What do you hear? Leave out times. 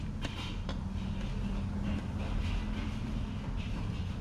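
Metal ladle and spatula scraping and clanking against a steel wok, many irregular clanks, as noodles with egg are stir-fried with some sizzling. Under it runs a steady low rumble, from the gas wok burner.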